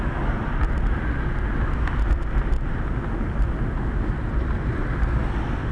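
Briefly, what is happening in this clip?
Steady rumble and hiss heard from inside a hooded Quest velomobile riding on a wet road, the deepest rumble strongest, with road traffic alongside.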